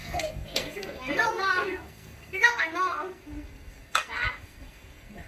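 Children's voices: three short, high-pitched, wordless exclamations. A couple of sharp clicks of a spatula against a steel mixing bowl come near the start.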